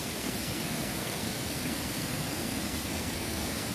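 Steady rushing of a waterfall, an even noise that holds level throughout.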